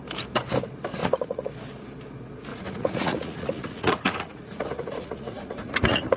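Bottles and jars knocking and clinking against each other and the refrigerator shelves as a bottle is lifted out of the fridge, a string of short sharp knocks.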